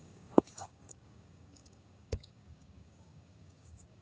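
A few short, faint clicks with quiet between them, the two clearest about half a second in and a little past two seconds in.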